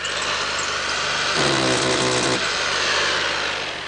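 A power tool running with a steady rushing hiss. A humming motor tone comes up for about a second in the middle, and the sound fades near the end.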